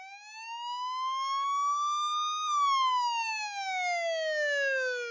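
Police siren: one slow wail that rises in pitch for nearly three seconds, then falls for nearly three and cuts off.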